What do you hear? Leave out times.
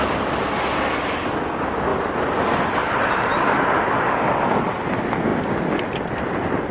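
Wind rushing steadily over the microphone of a camera mounted on a moving bicycle, with passing car traffic underneath.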